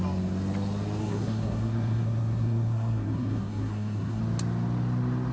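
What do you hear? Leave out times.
A 2005 Dodge Ram 2500's 5.9-litre Cummins inline-six diesel heard from inside the cab.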